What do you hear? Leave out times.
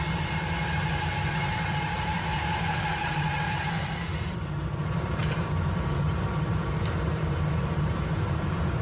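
A 14-inch Rikon 10-326 bandsaw running steadily while its blade resaws a walnut board, with a low motor hum under the noise of the blade.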